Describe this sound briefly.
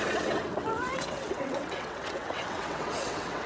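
Steady wind and tyre noise from a bicycle rolling over asphalt, with scattered small clicks and rattles.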